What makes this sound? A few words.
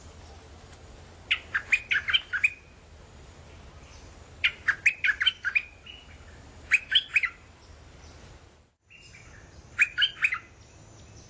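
bulbul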